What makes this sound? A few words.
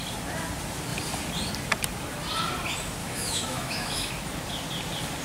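animal calls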